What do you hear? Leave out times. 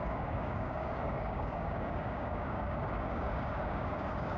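Steady, loud traffic noise from an elevated highway, an even roar with no breaks.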